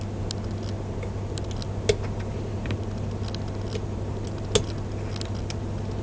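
Sparse light metallic clicks of 9.5 mm steel ball bearings being set one at a time into a greased bearing race of an antenna rotator's axle housing with a hand tool, the sharpest clicks about one and a half and four and a half seconds in. A steady low hum runs underneath.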